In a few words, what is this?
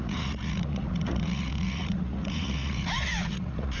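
fishing reel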